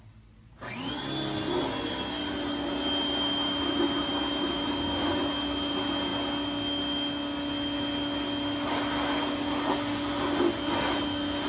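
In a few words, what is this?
pressure washer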